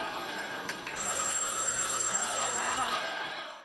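Studio audience laughing after a punchline, with a telephone ringing for about two seconds in the middle. The sound cuts off abruptly near the end.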